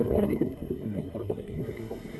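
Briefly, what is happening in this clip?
Muffled underwater rumble and gurgling, as heard through a camera's waterproof housing, with repeated louder surges of scuba exhaust bubbles.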